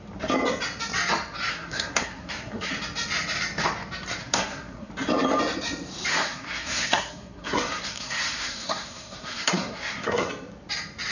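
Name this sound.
breathing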